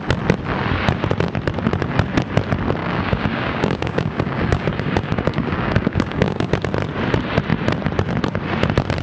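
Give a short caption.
Large aerial fireworks display: a continuous barrage of rapid bangs and crackling bursts.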